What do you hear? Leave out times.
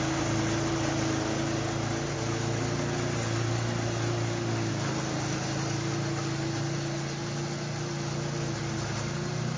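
Small petrol engine of a homemade radio-controlled lawn mower running steadily, its pitch dipping and rising again a few times.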